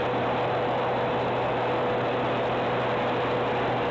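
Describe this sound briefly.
Electric motor and propeller of an FPV model plane running at a steady setting, under a dense, even rushing hiss with a constant mid-pitched hum.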